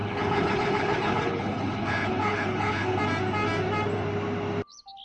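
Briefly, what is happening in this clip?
Heavy off-road dump truck running, with a steady horn tone held over the engine sound.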